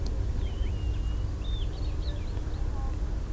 urchins wood, ryedale district ... - horses and hounds ...
horses and hounds ... parabolic ... bird calls ... pied wagtail ... linnet ... crow ... red-legged partridge ...
England, UK, 30 September